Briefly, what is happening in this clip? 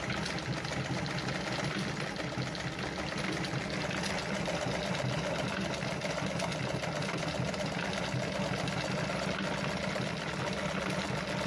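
Brother Pacesetter ZZ2-B702F sewing machine running steadily, its motor humming as the needle sews a decorative pattern stitch through denim.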